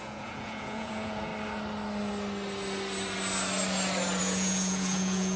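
E-flite F-16 electric ducted-fan RC jet flying past. The rushing fan noise swells to its loudest about two-thirds of the way in, while its high whine drops slightly in pitch as the jet goes by.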